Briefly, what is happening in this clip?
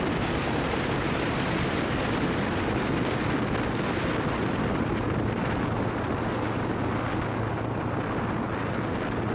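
Wind rushing over the microphone on a moving motorcycle, over the steady running of the Tufan Istiqlal 250's engine.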